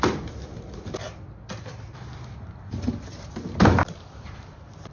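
A cardboard shipping box being opened and a metal motorcycle wheel chock pulled out and set on the garage floor: a few scattered knocks and scrapes, the loudest a heavy thud just before four seconds in.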